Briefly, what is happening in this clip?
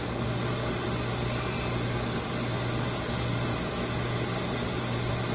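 Surface grinder running, its abrasive wheel grinding the steel front ring of a Mauser receiver as the action is turned by hand against it: a steady motor hum under continuous grinding noise.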